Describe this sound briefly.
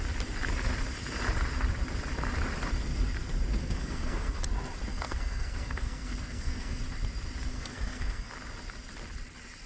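Mountain bike rolling along a loose, gravelly dirt trail: tyres crunching over the grit and the bike rattling, with wind buffeting the microphone.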